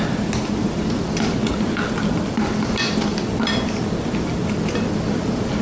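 A few light, scattered clicks and crackles of tortilla chips shifting against the inside of a large tin can as the can is slowly slid up off a stack of layered nachos; the sharpest click comes about three seconds in.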